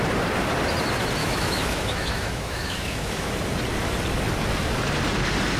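Surf washing onto a beach, a steady rushing that swells near the start and again about five and a half seconds in. A few faint high chirps come in the first two seconds.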